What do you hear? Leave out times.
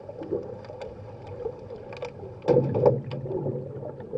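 Underwater hockey heard through a submerged camera: a steady hum with many sharp clicks and knocks scattered through it, from sticks and puck striking as players fight for the puck on the pool floor.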